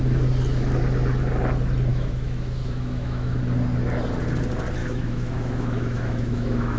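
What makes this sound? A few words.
engine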